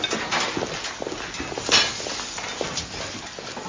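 Restaurant background: irregular footsteps and light knocks and clinks of tableware over a low room murmur.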